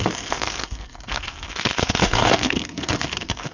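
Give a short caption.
Shiny foil wrappers of Topps Match Attax Chrome trading-card packs crinkling as they are handled and pulled open by hand, in irregular surges.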